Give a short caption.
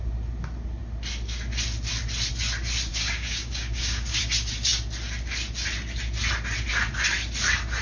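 Rapid scratchy strokes of a colour stick scrubbed back and forth over a large sheet of paper, laying down blue colour.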